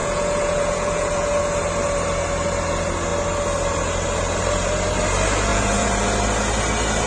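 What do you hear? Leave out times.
Diesel tractor engines running under load, with a whine that wavers in pitch.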